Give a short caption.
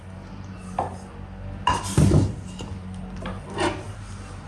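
Kitchen-work sounds.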